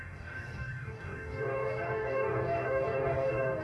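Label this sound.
train horn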